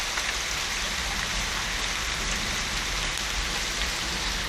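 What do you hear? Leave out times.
Rain falling during a night thunderstorm: a steady hiss with scattered drop ticks.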